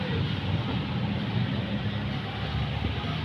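A motor vehicle engine running steadily close by, a low rumble.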